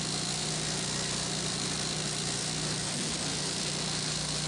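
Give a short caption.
Craftsman snowblower's 5.5 hp Tecumseh single-cylinder four-stroke engine running steadily at a constant speed, warming up on a test run after new belts were fitted.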